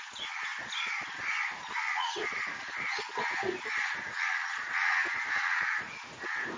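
Crows cawing over and over, about two harsh caws a second, over a steady hiss.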